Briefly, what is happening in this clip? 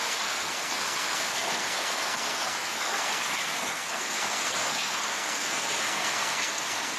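Heavy rain and hail pelting a paved street, a dense, steady hiss.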